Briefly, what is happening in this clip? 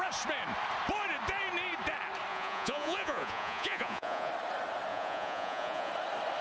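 Stadium crowd cheering loudly after a touchdown.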